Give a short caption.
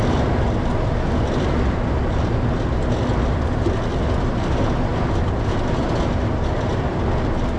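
Steady low rumble of an HGV lorry cruising on a motorway, heard from inside the cab: engine, tyre and wind noise together.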